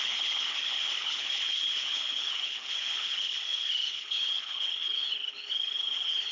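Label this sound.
propane fire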